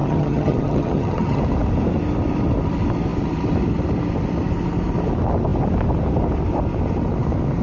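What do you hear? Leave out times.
JCB backhoe loader's diesel engine running steadily, with wind buffeting the microphone.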